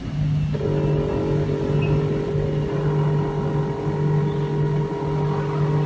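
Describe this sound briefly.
Built-in strip printer of a hematology analyzer printing a QC graph.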